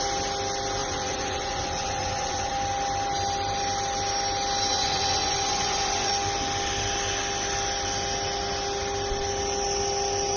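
CNC router spindle running and cutting grooves into a wooden panel: a steady whine of several held tones over the hiss of the bit cutting. A brief louder knock about nine and a half seconds in.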